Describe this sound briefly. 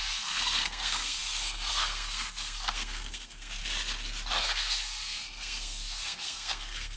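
A cloth rubbing over the cylinder wall of a BMW N52 engine block in repeated wiping strokes, with a few light knocks. The wiping checks whether a mark in the bore is only oil.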